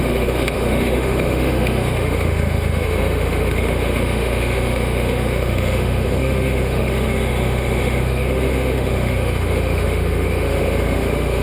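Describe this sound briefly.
Four-wheeler ATV engine running steadily under way, its note rising and falling a few times with the throttle.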